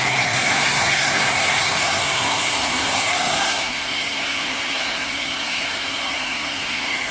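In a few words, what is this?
hair dryer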